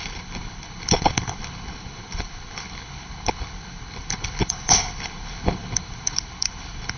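LEGO plastic bricks and plates being handled and pressed together: scattered small plastic clicks, with a quick run of sharper clicks about two-thirds of the way through that ends in the loudest snap.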